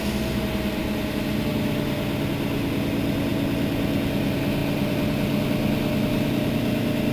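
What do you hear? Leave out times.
Mercedes-Benz Citaro facelift city bus idling at a standstill.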